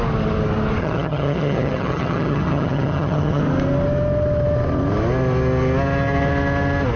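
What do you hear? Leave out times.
Small two-stroke KTM 50 dirt bike engines revving, their pitch climbing and dropping again and again as the throttle is worked, with more than one bike heard at once at times over a steady low rumble.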